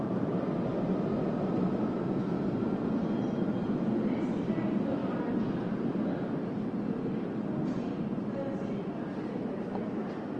London, Stratford UK - Stratford, London Train Station - National Rail
Shotgun mic recording in Stratford Station, Freight Trains and Passenger Trains passing through the station. Very cold day.